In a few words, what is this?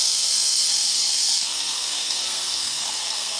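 plasma cutter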